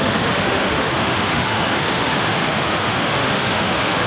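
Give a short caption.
A river in flood rushing through a concrete-walled channel, a steady unbroken torrent of churning water.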